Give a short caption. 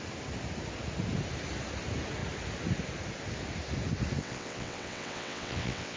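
Small waves breaking and washing up a sandy beach, with wind gusting on the microphone in uneven low rumbles.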